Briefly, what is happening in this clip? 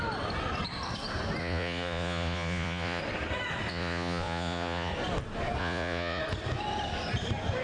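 Indoor youth basketball game: a basketball bouncing on the hardwood court amid steady spectator and player voices, shouting and chatter echoing in the large gym. A few short high-pitched squeaks cut through, typical of sneakers on the court.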